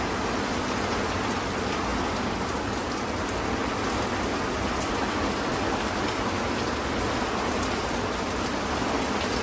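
Heavy rain pouring down on a sailboat's cockpit canvas and deck, a loud, steady hiss.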